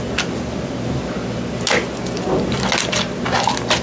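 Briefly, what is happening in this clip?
Gold slime being poked and pressed by hand, giving sharp wet pops and clicks.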